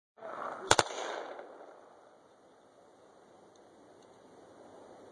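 M249 light machine gun (5.56 mm) firing one short burst from its bipod, about half a second in: a few shots in quick succession, trailing off in echo over the next second. This is a three-round zeroing burst.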